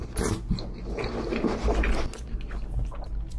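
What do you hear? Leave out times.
Close-miked eating sounds: Chapagetti black-bean noodles slurped in several long pulls, with wet chewing and small mouth clicks in between.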